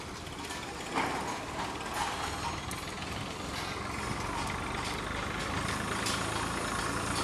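Construction-site machinery: an engine running steadily with a low hum, and a few short sharp clanks over it.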